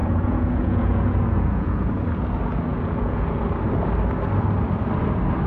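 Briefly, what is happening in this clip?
Helicopter hovering and circling overhead, its rotor and engine sounding steadily.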